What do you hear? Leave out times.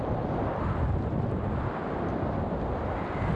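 Loud rushing wind buffeting the microphone during a skydive, swelling and easing.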